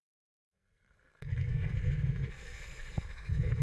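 Underwater noise picked up by a diver's camera: a loud low rumble that starts suddenly about one and a half seconds in, eases off in the middle and swells again near the end.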